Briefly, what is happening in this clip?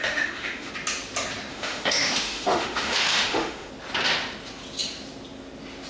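Kitchen clatter.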